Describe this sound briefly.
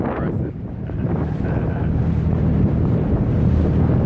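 Motorboat's 130 hp engine running steadily under way, a low drone, with wind buffeting the microphone and water rushing past the hull.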